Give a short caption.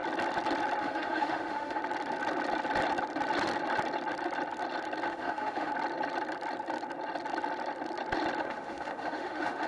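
Unpowered three-wheeled gravity racer rolling down a tarmac lane: after a near-silent start.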